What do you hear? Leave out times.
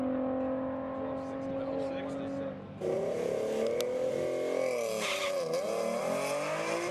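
Ford Mustang 3.7 L V6 running wide open down a drag strip on a quarter-mile pass, its pitch climbing in long pulls broken by several sudden drops at the gear shifts.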